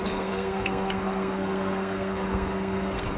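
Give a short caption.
Steady mechanical hum from workshop machinery, under scattered light metallic clicks as a combination wrench is worked around the top nut of a shock absorber strut.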